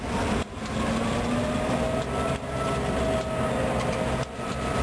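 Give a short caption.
Diesel freight locomotives pulling a train through a grade crossing.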